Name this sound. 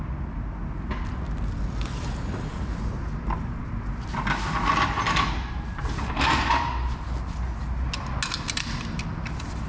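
impact wrench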